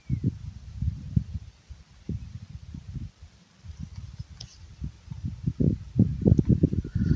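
Wind buffeting the microphone: an irregular low rumble that comes in gusts, stronger towards the end.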